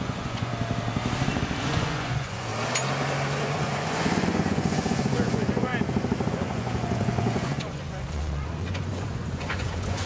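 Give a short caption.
Jeep Wrangler engine revving in low gear as it crawls over tires and sand mounds, the revs rising and falling repeatedly as the driver works the throttle, with people talking over it.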